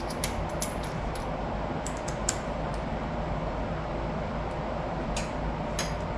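Small metallic clicks and clinks of muffler mounting bolts and parts being handled and started into their threads by hand, scattered and irregular, the sharpest about two seconds in, over a steady faint hiss.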